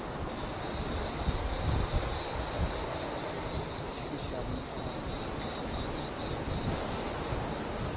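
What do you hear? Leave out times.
Wind buffeting the microphone over the steady rush of flowing stream water.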